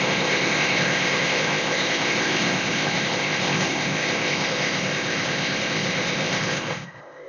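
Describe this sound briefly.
Electric mixer grinder running steadily at full speed with its small steel dry-grinding jar, milling roasted grains, peanuts and sugar into powder.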